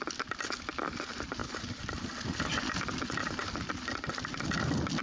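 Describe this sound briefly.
Mountain bike descending a rough forest trail, rattling and clattering without a break as the tyres run over dirt, roots and stones.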